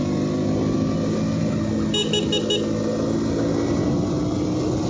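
KTM Duke's single-cylinder engine running steadily at town cruising speed. About two seconds in, a horn beeps four times in quick succession.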